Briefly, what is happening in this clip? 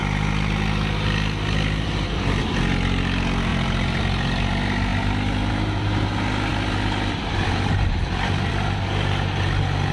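Swaraj 735 tractor's three-cylinder diesel engine running under load, pulling a loaded trailer through mud. Its pitch steps up and down several times as the revs change.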